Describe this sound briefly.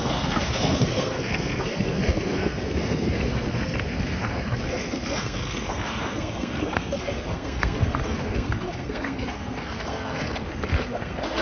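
Crowd of passers-by chatting.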